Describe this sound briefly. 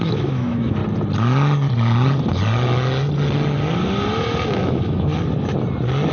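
Off-road buggy engine revving hard as the buggy drives over a dirt track, its pitch rising and falling again and again, with short stretches held steady between throttle changes.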